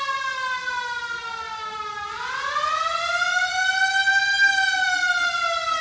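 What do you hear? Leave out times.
Air-raid siren sounding the alert.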